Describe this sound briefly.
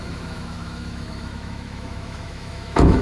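Gasoline Toyota Corolla engine idling steadily with a low hum. Sharp thumps break in.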